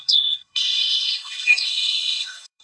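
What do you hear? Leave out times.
Birds chirping and singing in three abruptly cut segments.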